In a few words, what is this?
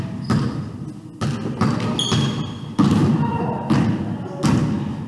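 basketball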